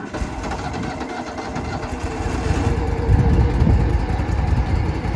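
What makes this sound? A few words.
lawn mower engine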